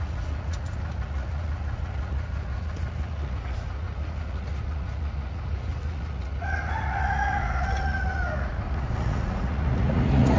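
Steady low background hum. About six seconds in, one wavering animal call lasts about two seconds, and near the end a louder noise swells and fades.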